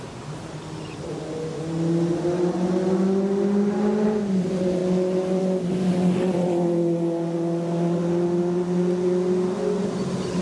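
An engine running with a steady low drone that grows louder about one and a half seconds in, drops slightly in pitch a couple of seconds later, then holds.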